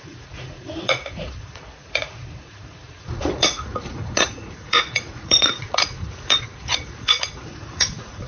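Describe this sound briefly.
A metal spoon scraping and tapping against a glass bowl and a frying pan as chopped greens are spooned into the pan and spread over the eggs.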